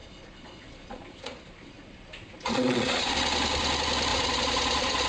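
Electric drill spinning a lawnmower engine over, starting suddenly about two seconds in as a loud, steady motor run. The engine is being cranked on HHO (hydrogen) gas and does not catch. Before that, a few light handling clicks.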